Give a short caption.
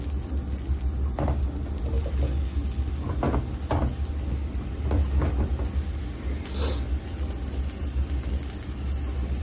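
Gözleme frying in a nonstick pan.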